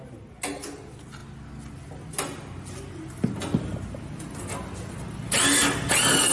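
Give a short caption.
Cordless drill driving screws into a steel door frame.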